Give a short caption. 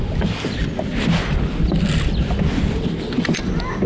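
Small waves slapping against a fishing boat's hull, with irregular clicks and knocks from handling the rod and baitcasting reel close to the microphone, over a low rumble.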